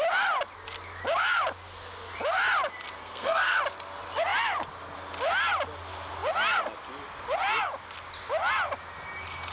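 A bateleur eagle calling over and over, nine loud calls about a second apart, each rising then falling in pitch. A steady low hum runs underneath.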